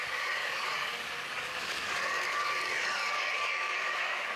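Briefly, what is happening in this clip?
O-scale model of the Norfolk & Western J-class 611 steam locomotive running on three-rail track. Its wheels and motor make a steady mechanical run.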